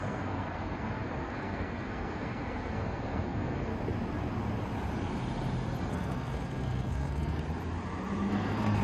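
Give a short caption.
Steady city street traffic noise, with a car passing close by.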